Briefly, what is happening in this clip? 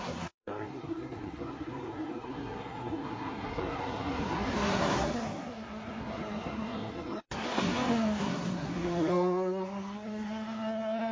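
Formula 1 cars' turbocharged 1.6-litre V6 hybrid engines running at speed on track, heard in several short clips: the engine note rises and falls through gear changes and corners.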